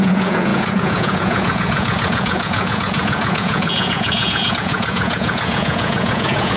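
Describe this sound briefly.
Diesel Petter engine running steadily with a fast, even chugging beat, working a construction bucket hoist.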